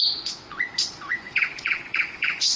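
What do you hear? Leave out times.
A songbird singing.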